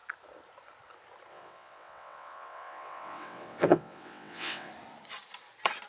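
Two small glass tea glasses set down on a table with a sharp knock, then a few sharp metallic clinks from metal kebab skewers being handled.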